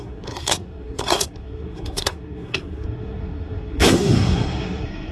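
Savage 110 BA Stealth bolt-action rifle in 6.5 Creedmoor. A few light clicks come from the rifle being readied, then it fires a single shot about three and a half seconds in, and the report rolls away over the next couple of seconds.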